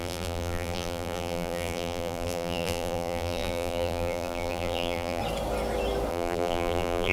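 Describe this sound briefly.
Forest ambience fading in from silence: scattered bird chirps over a low rumble and a steady hum.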